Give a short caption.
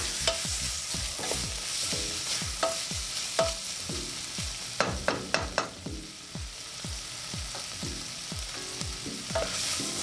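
Mixed vegetables sizzling as they fry in a stainless steel pot, stirred with a wooden spatula that scrapes through them with many small clicks. A quick run of sharp knocks comes late on.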